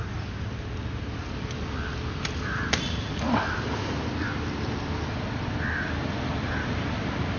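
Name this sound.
birds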